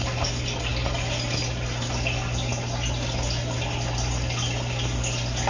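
Aquarium water trickling and dripping over a steady low hum, with one small tap about five and a half seconds in.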